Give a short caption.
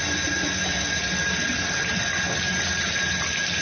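Water running steadily from a tap in a thin stream into a sink.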